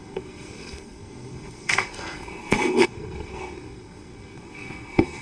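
Domestic cat purring faintly and steadily, broken by a few short knocks and rustles, the sharpest about two and a half seconds in and another near the end.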